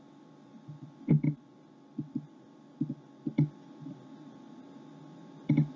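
A few sharp clicks and small low knocks, scattered through a pause, over a faint steady electrical hum.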